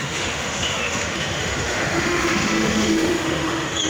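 Roadside traffic noise, a steady hiss that swells and fades as a vehicle passes about three seconds in, with a few short high chirps.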